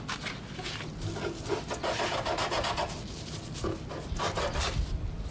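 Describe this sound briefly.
Sandpaper rubbed back and forth by hand over a rusty old shovel: a dense, continuous run of quick scraping strokes.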